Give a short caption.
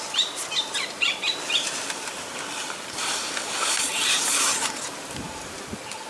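Wild birds chirping with scattered short calls over a faint outdoor background.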